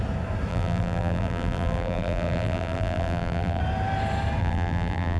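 A distant engine whine that slowly rises in pitch over several seconds, over a steady low rumble.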